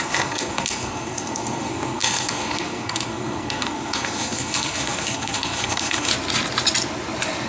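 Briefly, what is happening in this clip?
Scattered small clicks and taps of hands handling a laptop hard drive, its metal bracket and screws, over a faint steady hum.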